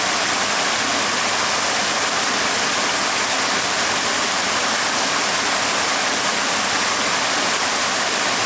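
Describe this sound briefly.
Small staircase waterfall on a forest creek, falling in steps into a shallow rocky pool: a steady, unbroken rush of water, more hiss than rumble.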